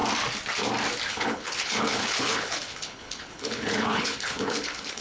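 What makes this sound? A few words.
puppy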